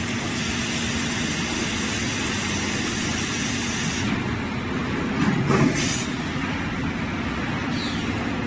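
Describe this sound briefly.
QFW-120 automatic roof tile making machine running: a steady mechanical din over a low hum.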